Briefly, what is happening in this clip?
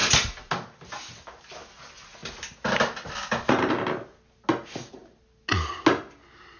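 Wooden crown molding being handled and fitted at a mitered corner: irregular knocks, taps and rubbing of the molding against the wall, ceiling and the mating piece.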